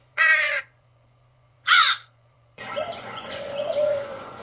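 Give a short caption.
Birds calling.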